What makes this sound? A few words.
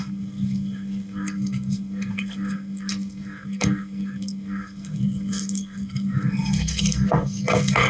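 plastic bag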